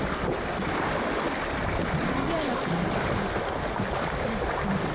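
Fast-flowing river water rushing and splashing steadily around a raft.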